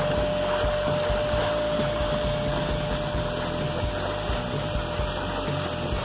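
Steady hum of a vacuum cleaner motor used as a homemade pond aerator blower, its impeller forcing air down a PVC pipe so the pond water bubbles and churns at the outlet.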